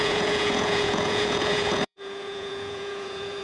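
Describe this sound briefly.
Electric hand mixer whipping instant coffee to a cream: a steady, high motor whine.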